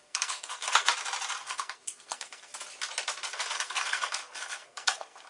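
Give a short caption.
Hand socket ratchet clicking rapidly in runs as it loosens the 10 mm bumper mounting nuts behind the bumper wings.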